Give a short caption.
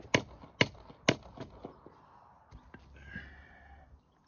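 Wooden fence rails knocking against each other or the fence.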